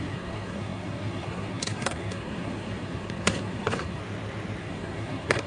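About five light clicks and taps as glass pieces and tools are handled on a stained-glass work tray, over a steady low hum.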